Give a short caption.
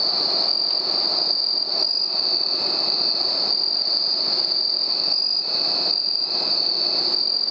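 Crickets chirring in a steady, high-pitched night chorus.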